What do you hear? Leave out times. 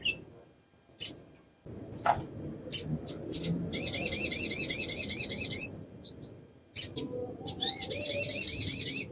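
A female olive-backed sunbird (sogok ontong) calling in breeding condition, the call that draws males.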